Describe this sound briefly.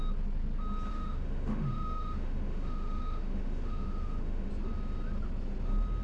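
A minibus's reversing alarm beeping at a steady, even pace while the bus backs up. It is heard from inside the cabin over the low hum of the engine.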